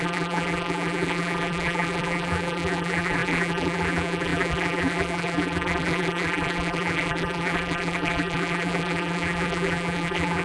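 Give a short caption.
An old jeep's engine running steadily at low speed as it crawls along a rough dirt track.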